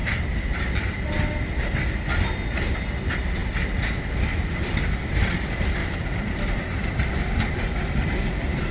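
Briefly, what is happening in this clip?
Container wagons of a freight train rolling past: a steady low rumble of steel wheels on rail, with frequent sharp clicks over the rail joints and a steady high-pitched ring.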